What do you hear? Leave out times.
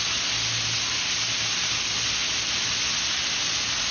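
Meat sizzling steadily as it fries in a large aluminium wok, with a faint low hum underneath.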